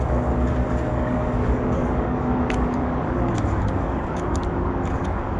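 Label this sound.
vehicle engine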